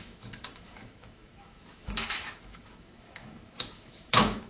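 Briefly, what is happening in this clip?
A cardboard mango juice carton being handled and its plastic spout cap opened: a few sharp clicks and crackles.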